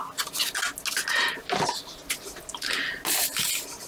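Paper and card stock being handled and moved about: short rustles and light taps, the loudest a little after three seconds in.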